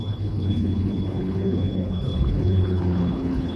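Sports car engines running at low speed as the cars pull out one after another, a steady low engine note that rises a little partway through.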